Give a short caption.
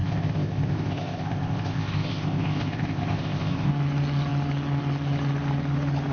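Robinson R44 helicopter hovering low, a steady drone of its rotor and piston engine.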